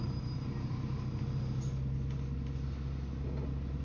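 Bus diesel engine running at idle, heard inside the passenger saloon as a steady low hum that holds one pitch.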